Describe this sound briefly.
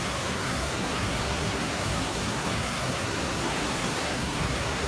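Steady rushing noise of a waterfall's falling water.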